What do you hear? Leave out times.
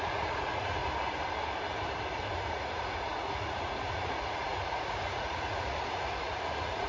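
Passenger train coaches rolling past, a steady rumble of steel wheels on the rails.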